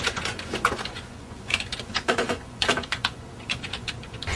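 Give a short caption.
Typing on a computer keyboard: irregular bursts of key clicks.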